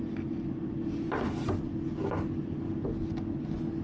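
Wooden 10 mm knitting needles clicking against each other while purling stitches in super chunky yarn: a few light taps, the two clearest about a second apart, over a faint steady hum.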